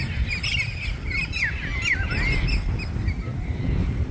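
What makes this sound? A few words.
bird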